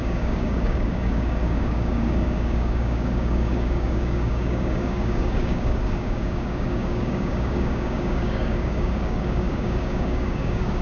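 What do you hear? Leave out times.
Steady rumble of a moving city bus heard from inside the passenger cabin: engine, drivetrain and road noise, with faint tones drifting up and down in pitch.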